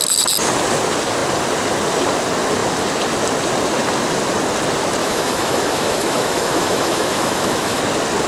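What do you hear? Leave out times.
Steady rushing noise like flowing water.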